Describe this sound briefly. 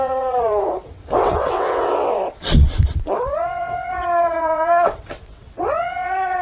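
Kitten giving four long, drawn-out calls that bend and fall in pitch.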